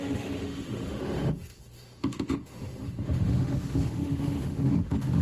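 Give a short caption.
Excess plumber's putty being scraped from around a stainless steel sink's basket strainer flange with the tip of a tool: a low rubbing scrape in two stretches.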